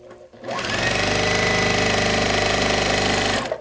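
Electric sewing machine stitching through layers of wool fabric: it starts up about a second in, runs at a steady speed with a rapid even needle rhythm, and stops shortly before the end.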